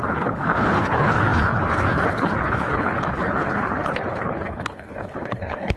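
Wind and rain rushing loudly over a camera on a moving vehicle in a severe thunderstorm. Raindrops tap sharply on the camera housing, more often in the last couple of seconds.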